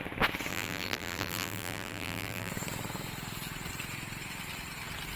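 Motorcycle engine running at riding speed, a steady rapid low pulsing, with a sharp click about two-thirds of half a second in and a couple of fainter ticks just after.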